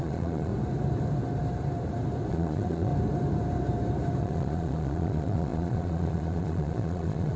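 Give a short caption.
A car driving steadily on an open road, heard from inside the cabin: constant engine and tyre rumble with a faint steady whine.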